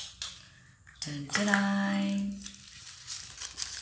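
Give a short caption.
Hands unwrapping tissue paper, rustling and crinkling.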